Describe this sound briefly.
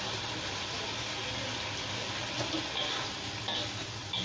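Long beans sizzling in a hot wok over a gas flame, with a steady frying hiss.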